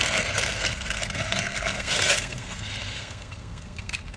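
Thin plastic shopping bag rustling and crinkling as hands dig through it for about the first two and a half seconds, then quieter, with a few light clicks and taps of small jewelry pieces being handled.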